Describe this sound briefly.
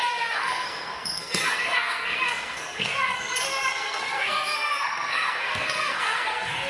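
A basketball bouncing on a hardwood gym floor during play, with many voices of players and onlookers echoing in the large hall. A few high-pitched held tones cut through.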